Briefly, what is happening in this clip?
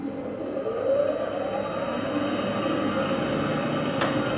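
A switch clicks, and an old Hitachi 1 hp three-phase motor, run from an inverter, spins up a grinding wheel and a cotton buffing wheel.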